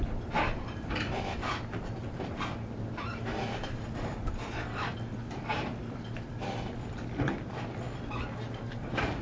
Marina, Red Bridge State Recreation Area, Amboy, IN, USA - Boats docked at the marina, Red Bridge State Recreation Area
Boats docked at the marina, Red Bridge State Recreation Area. Recorded using a Zoom H1n recorder. Part of an Indiana Arts in the Parks Soundscape workshop sponsored by the Indiana Arts Commission and the Indiana Department of Natural Resources.